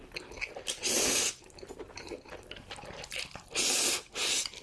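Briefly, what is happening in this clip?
Close-miked slurping of spicy stir-fried instant noodles.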